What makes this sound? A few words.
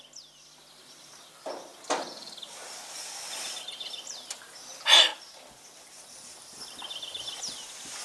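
outdoor ambience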